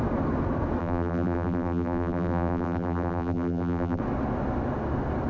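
Car driving on a paved road, heard from inside the cabin: a steady mix of engine hum and tyre and road noise, the engine note shifting slightly.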